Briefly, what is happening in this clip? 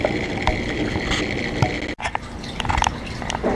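Home aquarium heard from underwater: a steady hiss and hum of water and running tank equipment, with scattered small sharp clicks and drips.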